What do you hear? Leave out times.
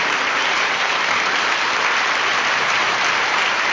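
Large audience applauding, a dense, steady clapping that holds at the same level without fading.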